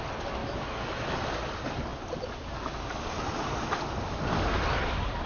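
Wind rumbling on the microphone over the wash of small sea waves on the shore, with a louder wash of water about four and a half seconds in.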